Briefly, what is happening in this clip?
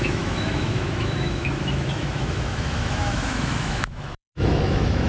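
Busy street ambience: a steady rumble of motorbike and road traffic with faint background voices.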